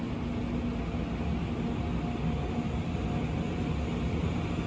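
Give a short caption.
Taiwan Railway EMU900 electric multiple unit pulling out of the station past the platform: a steady electric hum with running noise that grows louder as the cars roll by.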